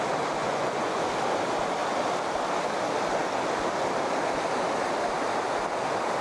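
A river's current rushing steadily, a dense even hiss of running water.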